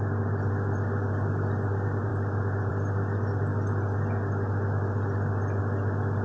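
A steady low hum with a hiss under it, unchanging throughout.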